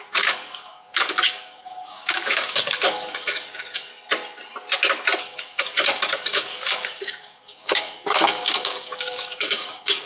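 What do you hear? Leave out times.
Sheet-metal hard drive cage being handled and seated back into an all-in-one PC's metal chassis: an irregular run of metallic clicks, taps and rattles, with a few sharper knocks.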